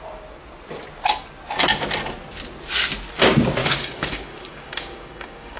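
A washing machine's power plug being pulled from a wall socket and handled: a series of sharp clicks and knocks, the loudest about a second in and again about three seconds in.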